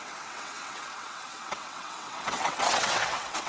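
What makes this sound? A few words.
thermite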